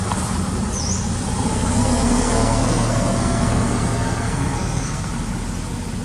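Outdoor background noise: a low rumble that grows louder around the middle and eases off, with two short high chirps, about one and five seconds in.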